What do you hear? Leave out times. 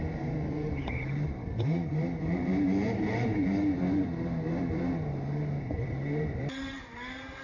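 Turbocharged Ski-Doo Summit 850 two-stroke snowmobile engine at high revs, heard on board while climbing a snowy slope, its pitch rising and falling with the throttle.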